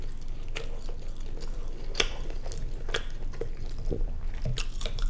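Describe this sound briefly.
Close-miked chewing and mouth sounds of someone eating a saucy seafood boil, with many short wet clicks scattered throughout and a few louder ones.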